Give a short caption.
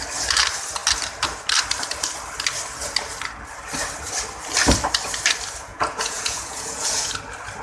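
A plastic 4x4 Rubik's cube being turned by hand while its edges are paired.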